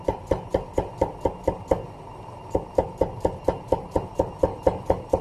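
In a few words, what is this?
knife chopping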